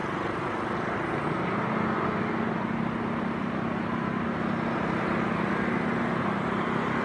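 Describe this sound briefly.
Motorcycle engine running steadily with road and wind noise.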